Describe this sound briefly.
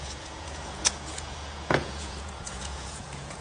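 Masking tape being pulled off the roll and torn, with short scraping rips and a few light clicks from handling, over a low steady hum.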